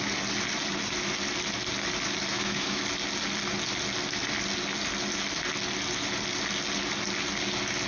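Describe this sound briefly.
Chicken breasts with asparagus and garlic frying in butter in a nonstick pan, a steady sizzle.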